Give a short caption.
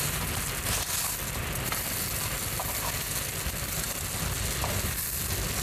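Food sizzling in a frying pan over a portable gas stove, with the burner's steady hiss.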